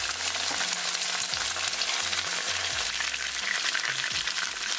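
Vegetable oil sizzling steadily in a hot wok, with the last pieces of stir-fried asparagus still frying in it.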